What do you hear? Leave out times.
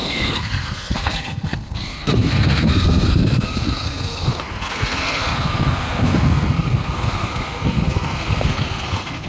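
Traxxas Summit RC truck's electric drivetrain whining, the pitch rising and falling again and again with the throttle, over the noise of its tyres on snow and ice.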